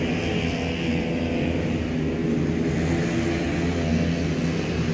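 A loud, steady engine drone that holds an even pitch, with no revving.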